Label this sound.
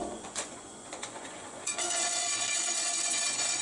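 gas stove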